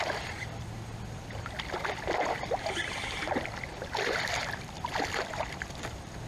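Hooked largemouth bass splashing at the water's surface as it is reeled in, in several short irregular splashes.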